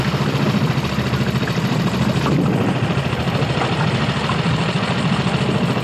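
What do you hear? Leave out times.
Small outboard motor running steadily at low speed, pushing a tender along.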